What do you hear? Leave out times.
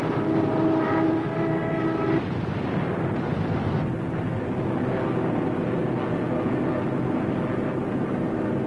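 Propeller aircraft engines droning steadily.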